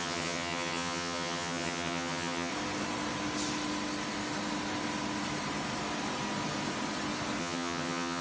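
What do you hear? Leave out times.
Stainless steel tube mill running: a loud, steady industrial din of the forming rollers, drive motors and welding station, with a few steady hums held under it.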